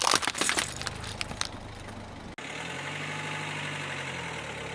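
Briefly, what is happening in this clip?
A car engine starts and runs as the tyre rolls over a cardboard box of Skittles candy, with a burst of crunching and cracking and an engine note that rises and falls. Several more sharp cracks and crunches follow later on.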